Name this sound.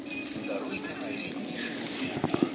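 footsteps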